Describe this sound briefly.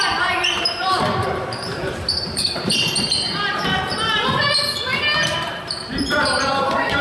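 Basketball bouncing on a hardwood gym floor, with shouted voices from players and onlookers echoing around the hall.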